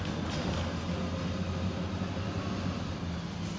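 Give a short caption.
Engine and road noise of a PAZ 4234-04 city bus under way, heard from inside the passenger cabin.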